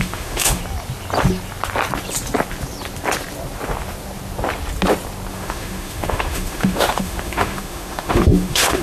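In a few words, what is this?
footsteps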